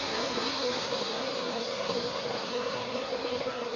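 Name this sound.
passenger train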